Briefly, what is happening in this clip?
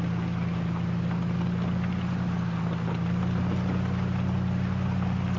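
Pickup truck engine running under load as it drives through deep, soft clay ruts, its revs rising and falling.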